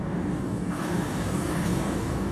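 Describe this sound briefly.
SEPTA Kawasaki light-rail trolley running on street track: a steady motor hum with wheel and rail noise throughout.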